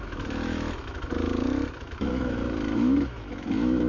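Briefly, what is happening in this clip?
KTM dirt bike engine running under load as it is ridden, its pitch rising and falling constantly with the throttle and dipping briefly many times as the rider eases off and gets back on the gas.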